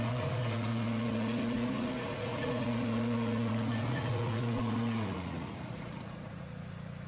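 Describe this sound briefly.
Exmark 34 mower running with its deck belt and pulleys turning.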